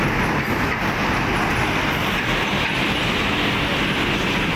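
Sinotruk HOWO diesel tractor-trailer driving past close by: a loud, steady rumble of engine and tyres as the flatbed trailer rolls past.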